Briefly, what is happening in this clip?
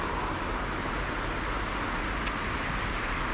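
Road traffic noise: cars and other vehicles driving past in a steady stream, with a deep low rumble.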